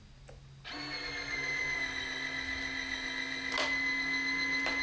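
Nose-gear retract unit of a large RC plane cycling: after a brief silence its motor starts about a second in and runs with a steady whine as the strut swings out, with two sharp clicks along the way.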